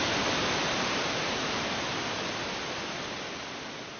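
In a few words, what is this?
waterfall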